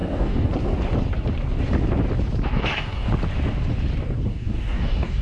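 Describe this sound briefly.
Wind buffeting the microphone of a camera riding on a mountain bike down a dirt trail, with a constant low rumble and rattling of the bike over the bumps.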